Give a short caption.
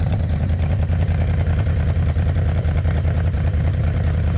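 1200 cc V4 engine of a 2000 Yamaha VMAX idling through its modified exhaust: a steady, deep, even low note.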